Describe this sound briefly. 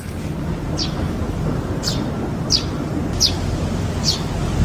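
A bird calling again and again.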